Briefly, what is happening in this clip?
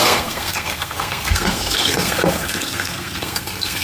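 Tap water running into a stainless steel sink while chicken feet are rinsed in a plastic basin, with water splashing and several sharp knocks.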